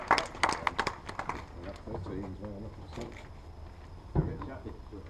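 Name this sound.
applause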